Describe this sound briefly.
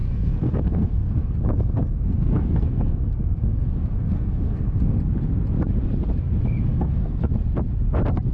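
Strong wind buffeting the microphone of a camera on a moving e-bike: a loud, constant low rumble with frequent gusty thumps.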